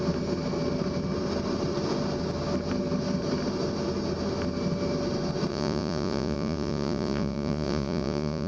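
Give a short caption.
Cabin noise of a CRJ-200 regional jet on approach: its rear-mounted GE CF34 turbofans and the airflow make a steady drone, with a high steady whine and a lower hum running through it.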